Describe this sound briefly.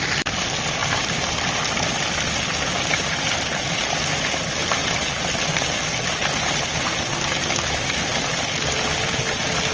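Steady rush of flowing water from a small waterfall and stream.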